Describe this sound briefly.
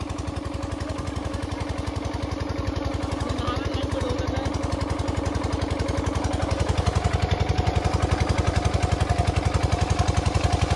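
Engine running the tubewell pump with a fast, even thudding, over the rush of water pouring from the outlet pipe.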